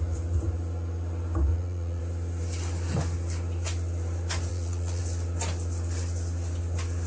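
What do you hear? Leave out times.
A steady low hum runs throughout, under light knocks and taps from a brush working resin and glass cloth in a cramped fibreglass hull compartment.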